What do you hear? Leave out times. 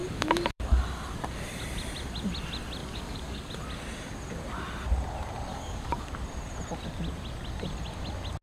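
A bird calling in two runs of quick, evenly spaced high notes.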